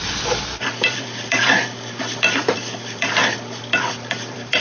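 Wooden spatula stirring soybeans and small shrimp in a metal saucepan, knocking and scraping against the pan in irregular clicks. A faint sizzle comes from the sweet-salty liquid simmering down as the mirin is mixed in.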